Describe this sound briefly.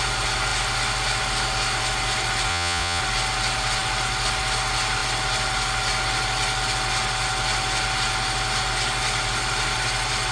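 Steady hiss with a constant electrical hum: the empty soundtrack of a silent 16mm home movie transferred to videotape.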